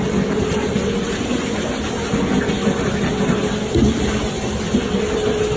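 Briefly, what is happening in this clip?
Bath tap running steadily into a tub.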